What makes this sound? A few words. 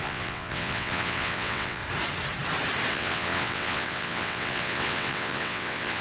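firecrackers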